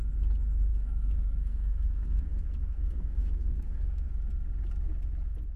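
Steady low engine and road rumble heard inside the cabin of a Mitsubishi Delica Starwagon camper van as it rolls along the road shoulder to park.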